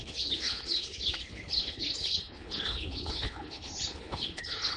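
Small birds chirping busily, many short repeated calls, over a low steady rumble.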